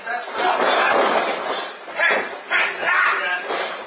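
A wrestler's body hitting the ring canvas with a thud about a second in, among grunts and shouts, then three short loud yells about half a second apart.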